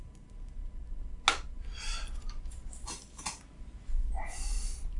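Stylus tip tapping and scratching on an iPad's glass screen as solid dark ink is laid down: scattered light clicks, then a louder rush of noise about four seconds in, over a steady low hum.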